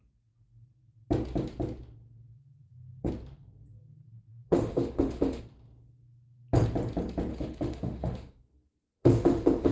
Sound effects > Objects / House appliances
DOORKnck-Samsung Galaxy Smartphone, CU Master Bathroom Door, Knocks, Pounds Nicholas Judy TDC
A master bathroom door knocks and pounds.
door, foley, knock, Phone-recording, pound